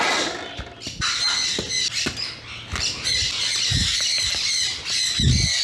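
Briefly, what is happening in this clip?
A flock of pet parrots screeching and squawking in a continuous, dense chorus.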